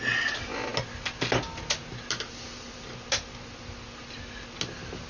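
Irregular sharp metallic clicks and a short scrape as a screwdriver blade pries at the metal parts of a Victor 77 gumball vending mechanism, bending a piece down. One click about a second in is the loudest, with scattered fainter ones after it.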